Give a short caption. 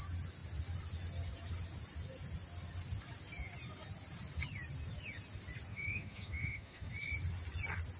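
Steady high-pitched drone of insects in the trees, with scattered short chirps and a few sharp clicks over it.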